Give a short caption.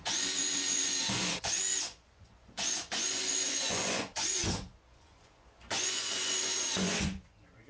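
Cordless drill/driver running in repeated runs as screws are driven into a wooden cabinet rail, its motor whine rising at each start.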